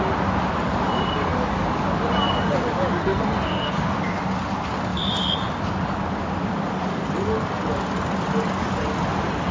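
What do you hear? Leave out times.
Sydney Trains A set (Waratah) double-deck electric train coming to a stop at a platform.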